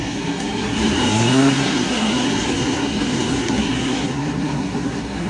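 Heavy vehicle engine revving up about half a second in, held at higher revs for a few seconds, then easing back down near the end.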